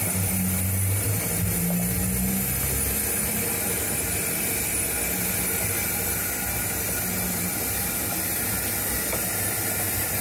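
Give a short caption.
O gauge model steam train pulling out of the station.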